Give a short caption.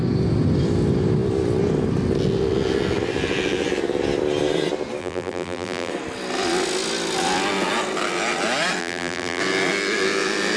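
Motocross bike's engine running as it is ridden around a grass course, the revs rising and falling repeatedly.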